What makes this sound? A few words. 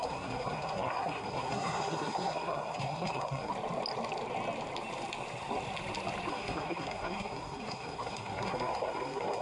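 scuba bubbles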